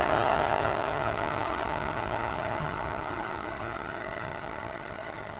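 Seibu 2000-series electric train running away along the track, its wheel and running noise fading steadily into the distance.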